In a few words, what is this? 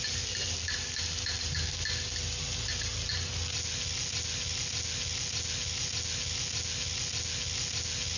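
frying food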